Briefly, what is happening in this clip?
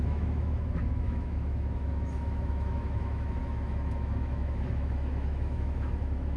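Peterbilt 379 big-rig diesel engine running steadily, heard from inside the cab as the truck moves slowly.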